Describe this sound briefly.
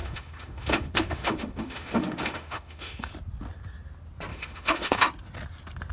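Irregular knocks, clicks and scrapes of hand work on a truck's chrome front bumper, fitting an LED light bar to its bracket, over a steady low rumble.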